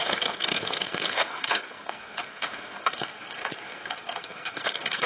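Hand chisels paring by hand pressure in a half-blind dovetail socket, a run of irregular light scrapes and crisp snicks as wood fibres and small chips are sliced away. This is the final cleanup of the socket's corners.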